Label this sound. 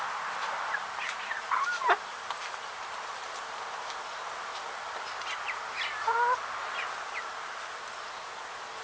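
chicken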